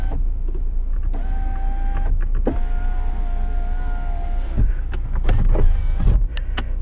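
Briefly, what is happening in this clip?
Power window motors of a 2006 Volkswagen Jetta running, the windows raised and lowered in turn.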